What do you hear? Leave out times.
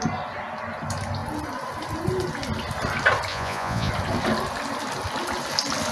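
Hot oil sizzling and bubbling in a pot as fine strands of laccha semai deep-fry, with small crackles throughout.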